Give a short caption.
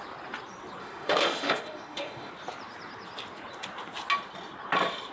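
Cookware being handled and set down: a handful of sharp clatters and knocks, about four in all, one with a short metallic ring, over a steady low hiss.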